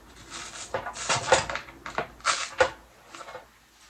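Plastic packaging crinkling and dry Spanish moss rustling as handfuls are pulled out by hand, in a run of short bursts with a couple of light knocks, the loudest about one and a half and nearly three seconds in.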